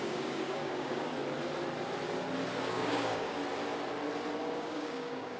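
Dirt-track race car engines running at speed around the oval. The sound swells to a peak about two and a half seconds in as the cars pass, then eases off.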